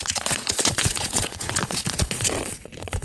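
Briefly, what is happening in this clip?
Kinder Joy egg packaging being unwrapped by hand: foil seals peeled off, the plastic toy wrapper torn open and a paper leaflet crinkled, in uneven bursts of crackling and ripping with short pauses between them.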